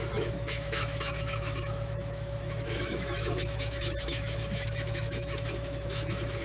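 Felt-tip marker drawing on paper on a clipboard: faint, scratchy strokes in a few short runs, over a steady low hum.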